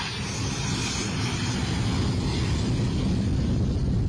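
Boeing 757 cargo jet on the runway: a loud, low rumble that swells over the first couple of seconds and then holds.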